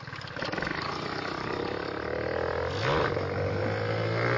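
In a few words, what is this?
moped engine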